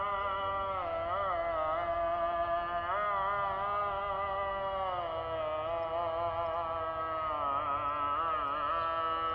El Maarad, Tarablus, Libanon - muezzin echo at niemeyer fair ground tripoli
Muezzin echoing over the field of Tripoli International Fair designed by legendary Brazilian architect Oscar Niemeyer in 1963.